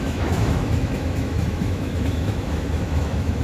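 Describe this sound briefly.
Autorack freight train cars rolling past with a steady rumble of steel wheels on rail.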